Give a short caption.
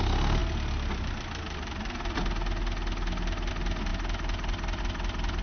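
Renault 651 tractor's diesel engine running steadily.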